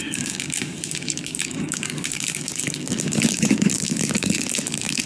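Clear plastic pen sleeve crinkling as it is handled around the fountain pen: a faint, irregular crackle of many small clicks, busiest in the second half.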